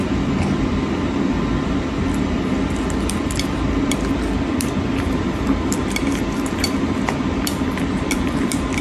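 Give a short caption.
Caracal eating raw salmon chunks off a plate: wet, squishy chewing and smacking with many short scattered clicks, over a steady low hum.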